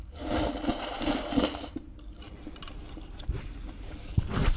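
A person loudly slurping ramen noodles for about a second and a half, then quieter chewing, with two dull knocks near the end.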